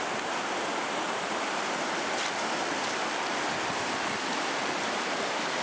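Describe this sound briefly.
Floodwater overflowing a breached river levee and rushing across flooded rice paddies: a steady, loud churning of fast-moving water.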